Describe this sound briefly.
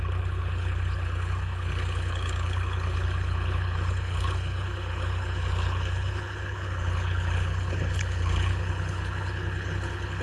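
Massey Ferguson 7250 tractor's three-cylinder diesel engine running steadily under load as it pulls a reversible mouldboard plough through stubble.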